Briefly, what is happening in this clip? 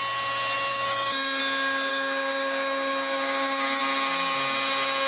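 CNC router spindle whining at high speed while its bit cuts into a Spanish cedar board, a steady machine whine over the hiss of wood being cut.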